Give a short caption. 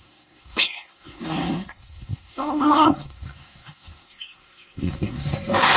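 An African elephant herd close by.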